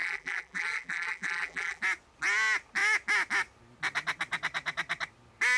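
A mouth-blown duck call sounding a long series of loud quacks, then a fast chatter of short notes, then more quacks: a hunter calling ducks toward the decoy spot.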